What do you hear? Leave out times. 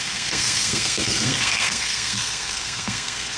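Apple slices sizzling in melted butter and brown sugar in a nonstick skillet while being stirred with a slotted spatula, which scrapes and taps against the pan.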